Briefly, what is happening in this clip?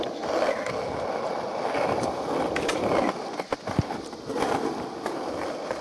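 Stunt scooter's hard wheels rolling over rough asphalt and concrete, with sharp clacks as the deck and wheels land and strike the pavement during tricks.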